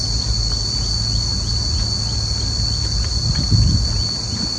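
Steady, high-pitched drone of an insect chorus, one unbroken tone, over a low rumble.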